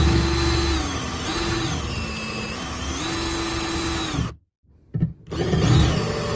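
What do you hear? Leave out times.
Ryobi 18V cordless drill with a 3.5 mm bit drilling out the rivets of a boat rod-holder mount.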